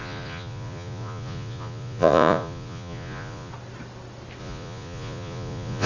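A pot lid set down on the countertop with a sharp clatter about two seconds in, then a metal colander knocking into a stainless-steel sink near the end.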